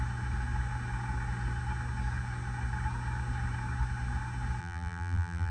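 Hunter low-profile ceiling fan running steadily: a constant motor hum with air noise from the spinning blades.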